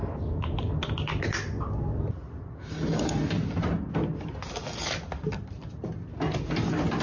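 Clicks and rattles of plastic as a drawer full of plastic organiser trays is opened and its contents handled, then pushed shut with a sharp click near the end. A quick run of sharp clicks comes about half a second in.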